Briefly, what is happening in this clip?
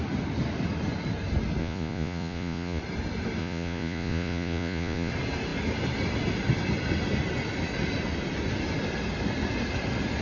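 Freight train of tank wagons rolling past at speed, its wheels rumbling and clattering over the rails.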